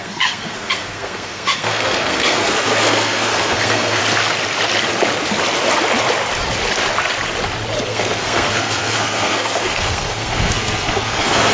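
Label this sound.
birds, water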